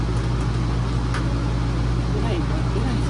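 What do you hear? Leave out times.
A steady low machine hum, such as a fan or appliance running, with a few light clinks of a metal spoon against a stainless steel pot as ground beef is stirred.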